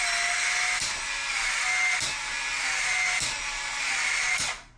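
Cordless PEX expansion tool expanding the end of a half-inch PEX water line: its motor runs steadily with a sharp click roughly every 1.2 seconds as the head expands and rotates, each click followed by a slight dip in pitch, then the motor stops just before the end.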